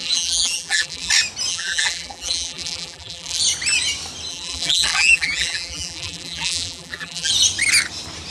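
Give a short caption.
Rainbow lorikeets chattering and screeching: a near-continuous stream of short, high-pitched calls.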